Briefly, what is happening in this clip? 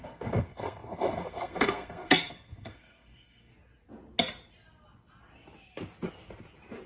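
Knife sawing and scraping through a chocolate panettone and its paper baking mould while hands tear the soft loaf apart.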